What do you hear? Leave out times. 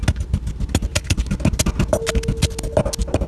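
Wooden pestle pounding chilies and garlic in a metal mortar bowl.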